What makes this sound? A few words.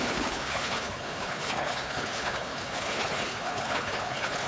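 vehicle engine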